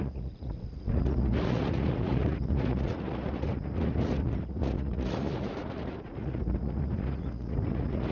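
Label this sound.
wind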